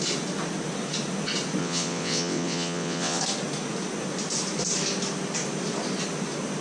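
Light, irregular clicks and soft scrapes of potatoes being peeled by hand over a wooden cutting board, about a dozen small ticks spread unevenly, over a faint steady hum.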